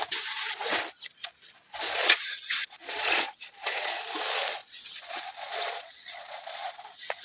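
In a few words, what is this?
vegetation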